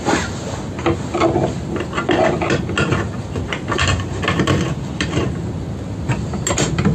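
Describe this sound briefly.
Irregular light metallic clicks and knocks as the scroll saw's drilled steel arm links and pivot parts are handled and fitted back together by hand, in two bursts with a short pause in between.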